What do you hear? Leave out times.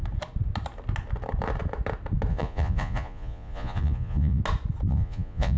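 Fingers and nails handling a hard plastic toy handbag close to the microphone: irregular clicks and taps, a few sharper than the rest, over low handling noise.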